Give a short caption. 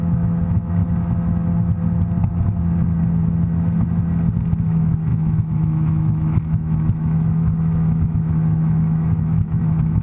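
Sea-Doo personal watercraft engine running at a steady cruising speed of about 30-35 mph.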